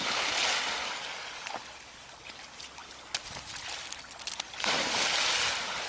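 A springer spaniel diving into a river: a big splash about a quarter of half a second in, its spray fading over a couple of seconds, then a second big splash of water about four and a half seconds in.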